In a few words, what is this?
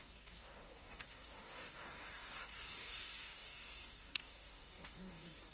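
insects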